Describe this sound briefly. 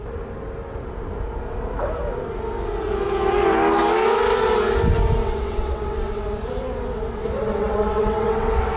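Motors and propellers of a ZMR250 mini H-frame FPV racing quadcopter, buzzing steadily in flight.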